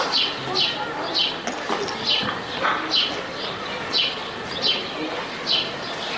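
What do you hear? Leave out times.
A small bird chirping over and over, faint.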